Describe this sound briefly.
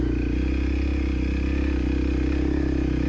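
Motorcycle engine running steadily during an off-road ride.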